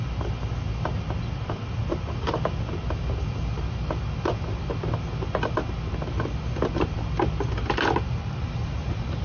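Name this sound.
plastic handling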